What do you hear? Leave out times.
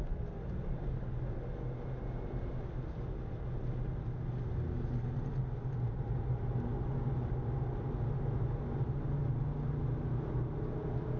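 Ford Focus ST engine heard from inside the cabin, driven hard on track.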